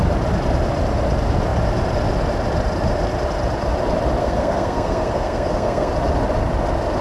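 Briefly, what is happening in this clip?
Honda CB500X motorcycle at a steady cruise: the parallel-twin engine runs evenly under a constant rush of wind over the helmet-mounted camera.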